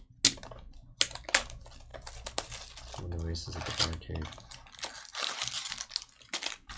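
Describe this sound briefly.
Plastic shrink wrap crinkling and tearing as a box cutter slices open a sealed trading card box, with a series of sharp clicks and snaps.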